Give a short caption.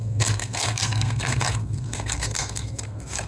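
Plastic stickerless 3x3 speed cube being turned fast by hand: quick runs of clicking and clacking as the layers snap round, with short pauses between runs.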